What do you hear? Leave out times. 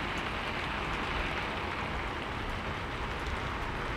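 Steady rain falling.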